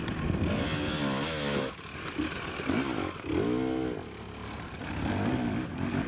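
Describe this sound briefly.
Enduro dirt-bike engines revving in quick throttle bursts, the pitch rising and falling rapidly as riders pick their way up a rocky trail.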